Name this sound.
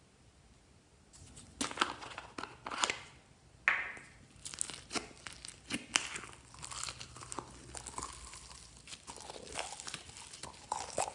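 slime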